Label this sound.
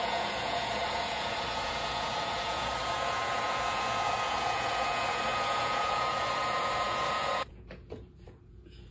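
hair dryer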